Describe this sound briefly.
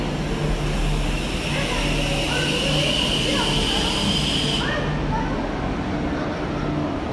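Tokyo Metro 02 series subway train standing at the platform with a steady low electrical hum from its on-board equipment.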